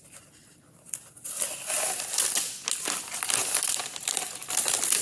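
Sheets of contact paper being unrolled and peeled apart, the stiff plastic film and its backing crinkling and crackling with many sharp snaps. It starts about one and a half seconds in.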